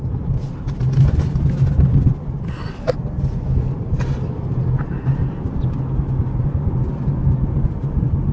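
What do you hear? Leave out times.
Low engine and road rumble of a Mercedes-Benz C180 driving slowly, heard from inside the cabin.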